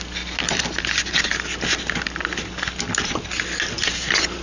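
Plastic parts of a Hasbro Transformers Studio Series Scourge action figure clicking and tapping as they are folded and pegged into place during its transformation: a run of small, irregular clicks.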